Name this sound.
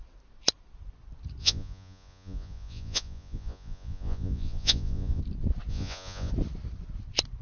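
clicks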